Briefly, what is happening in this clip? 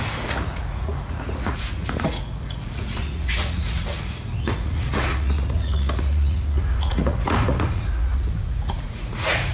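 Hands turning the T-handle screw of a homemade cylinder puller on a seized Yamaha RZ350 cylinder: scattered light metal clicks and knocks.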